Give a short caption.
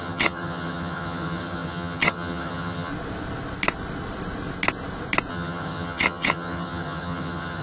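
Computer mouse button clicking.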